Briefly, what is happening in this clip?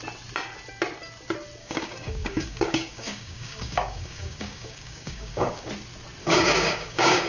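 A spatula scraping and knocking against a nonstick wok as vegetables and cooked rice are stir-fried, over a light sizzle. The strokes come as irregular short clicks.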